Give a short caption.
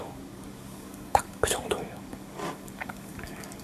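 Close-miked chewing mouth sounds: scattered wet clicks and smacks.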